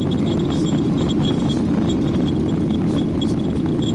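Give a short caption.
Steady roar inside the cabin of a Boeing 737-800 climbing after takeoff: its CFM56 turbofans and the rushing air heard from a window seat, with a faint high whine on top.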